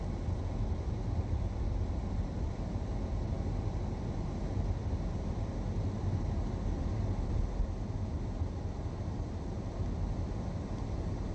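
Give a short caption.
Car driving on wet pavement, heard from inside the cabin: a steady low rumble of engine and tyre noise.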